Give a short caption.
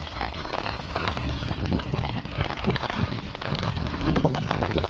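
Heavy rain falling steadily, with wind gusting over the microphone.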